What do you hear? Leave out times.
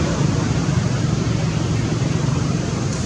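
Steady low rumble with a hiss over it, unchanging throughout, like the noise of distant traffic or machinery.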